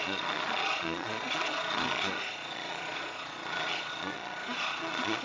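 Woodworking tools working wood, with rasping and sanding sounds running on without a break.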